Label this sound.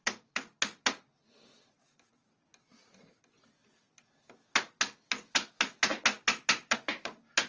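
hammer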